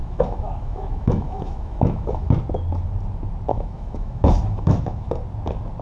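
A basketball bouncing on a concrete patio in a series of irregular sharp thumps, with sneaker footsteps between them.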